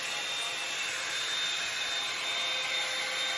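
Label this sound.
hair dryer brush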